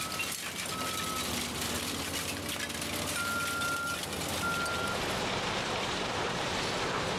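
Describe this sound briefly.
Shredded scrap metal moving on conveyor belts and tumbling off them in a steady, dense clatter.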